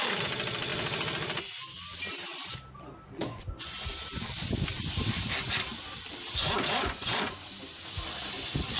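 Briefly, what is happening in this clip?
Pneumatic impact wrench on the bolts joining a car's front strut to the steering knuckle: compressed air hisses steadily.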